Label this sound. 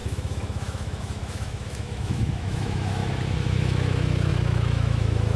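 vehicle engine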